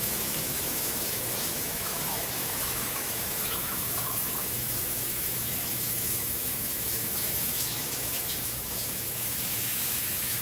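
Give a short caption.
Shower running.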